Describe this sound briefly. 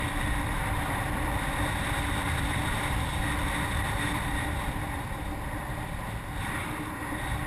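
Steady rush of airflow over a paraglider pilot's harness-mounted camera microphone in flight.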